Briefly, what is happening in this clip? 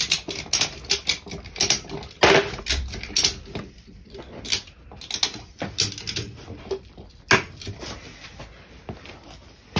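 Irregular sharp mechanical clicks from a steel cable pull-test rig as the load on a 5 mm stainless steel railing cable is raised.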